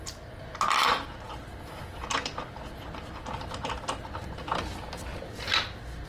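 Steel lug bolts clinking and clicking as they are threaded by hand into the wheel hub, with the metal wheel hanger pin being handled. A few scattered sharp clicks, the loudest about a second in.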